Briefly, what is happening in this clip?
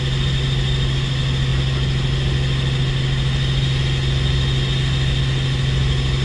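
Helicopter cabin noise in flight: the steady drone of the engine and rotor, a strong low hum with a fast flutter beneath it, unchanging throughout.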